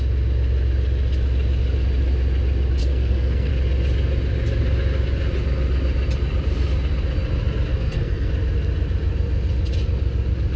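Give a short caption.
A freight train's tank and hopper cars rolling past on the mainline: a loud, steady low rumble with scattered sharp clicks.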